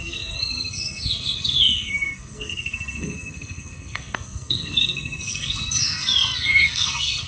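Birds calling: a rapid, high trill heard twice, with short falling chirps around it and a busier cluster of calls near the end.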